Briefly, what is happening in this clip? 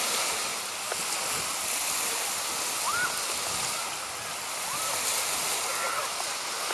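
Small waves washing onto a sandy beach, a steady rush of surf that swells and eases.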